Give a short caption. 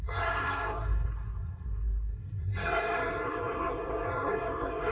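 Diesel locomotive air horn sounding several notes at once: one short blast.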